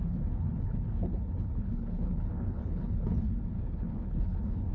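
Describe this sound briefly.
A car cruising on a freeway: a steady, even road and tyre rumble with a faint steady tone running through it.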